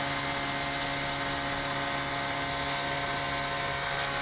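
The Rotax engine and propeller of an Avid Flyer light aircraft, heard from inside the cockpit during slow flight. It makes a steady, even drone with airflow noise, and holds constant power throughout.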